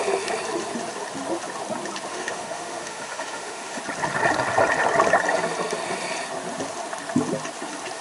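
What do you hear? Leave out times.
Scuba diver's breathing heard underwater.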